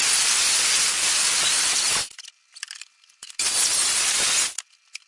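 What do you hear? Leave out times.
Corded circular saw cutting through rotted plywood subfloor in three bursts that start and stop sharply as the trigger is pulled and released.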